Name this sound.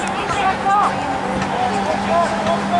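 crowd voices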